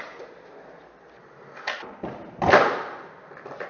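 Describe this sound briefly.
Skateboard flatground tricks on concrete.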